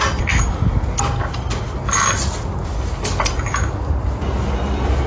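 Steel four-way cross lug wrench working the wheel's lug bolts loose: a series of sharp metallic clinks, some with a short high ring, loudest about two seconds in.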